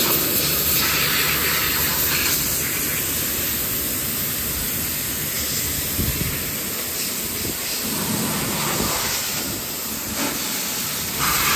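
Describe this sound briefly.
High-pressure water spray from a pressure-washer wand hissing against a car, over a steady low hum.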